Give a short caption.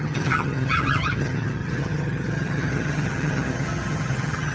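Small single-cylinder gasoline engine on a converted EZ-Go golf cart running as the cart drives.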